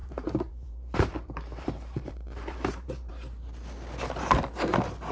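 Rummaging and handling of boxed products and packaging: a quick string of knocks, clicks and rustles, busiest near the end, over a steady low hum.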